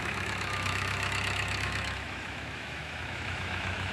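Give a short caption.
Powertrac Euro tractor's diesel engine running steadily as it pulls a trailer loaded with soil past and away.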